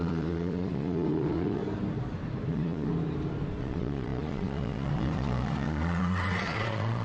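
Lamborghini Huracán's V10 engine revving as the car pulls away, its pitch rising and falling. It is loudest at the start, dips, then climbs to a second loud rev about six and a half seconds in.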